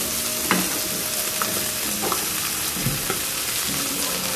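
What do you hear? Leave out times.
Boiled pork pieces frying in hot fat in a wok: a steady sizzle with a few sharp pops, the fat beginning to spatter.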